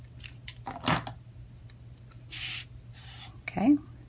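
Small paper-craft handling sounds: one sharp click about a second in, then two short scraping rustles as a liquid glue bottle's tip is worked over a small cardstock circle and the piece is picked up.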